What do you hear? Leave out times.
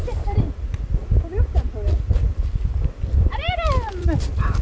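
Footsteps thudding on snow.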